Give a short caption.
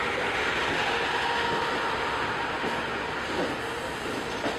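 Amtrak Superliner bilevel passenger cars rolling slowly out of the station, wheels rumbling and clicking over the rail joints.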